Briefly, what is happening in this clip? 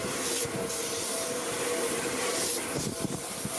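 Seibu 001 series "Laview" electric train passing close by: a continuous rumble of wheels on rails.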